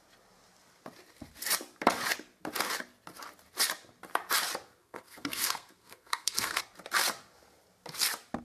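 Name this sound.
filling blade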